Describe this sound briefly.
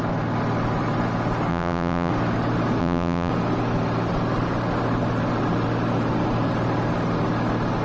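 Light high-wing aircraft's engine and propeller running steadily at cruise, heard from inside the cabin.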